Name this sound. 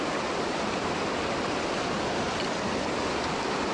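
river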